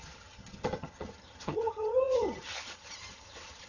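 Knocks and rustling of plastic wrap as a plastic-covered folding bench seat is handled on its steel base, with a sharp click just before the middle and a short high-pitched tone that rises and falls right after it.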